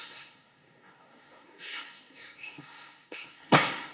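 Uneven-bars practice: faint scattered rustles and knocks as the gymnast works the bar, then one sharp, loud thud near the end, the loudest sound.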